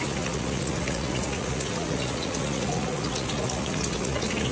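Sliced almonds and pecans sizzling in oil in a steel frying pan, a steady hiss with many small pops, over a steady low hum.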